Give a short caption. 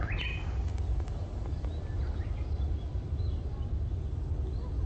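Wild songbirds calling sparsely: a few faint short chirps and notes.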